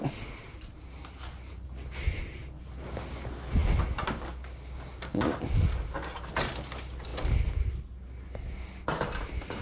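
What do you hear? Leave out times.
Irregular knocks, clunks and thuds of household items and an aluminium ladder being handled and shifted about in a cluttered garage, with footsteps, over a steady low hum.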